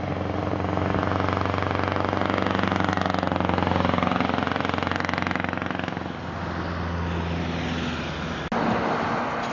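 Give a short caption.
Scania R-series V8 diesel trucks on loud exhaust pipes driving past, a deep steady engine drone whose pitch swells and falls as a truck passes.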